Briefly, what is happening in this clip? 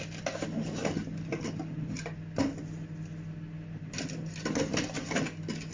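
Plastic measuring cup scooping and scraping in a plastic storage tub.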